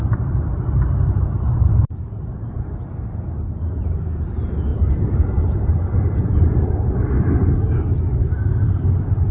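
Steady low rumble of airliner engines overhead. A brief dropout about one and a half seconds in marks a cut from an ATR twin-turboprop to a Boeing 767 freighter's jet engines. Short high chirps come through now and then.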